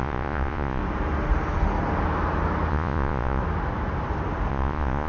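A car driving along a road: a steady low rumble of engine and tyre noise on asphalt.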